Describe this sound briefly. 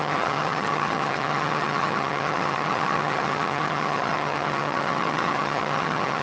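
Fire engine running steadily, with an unchanging high whine over the engine noise.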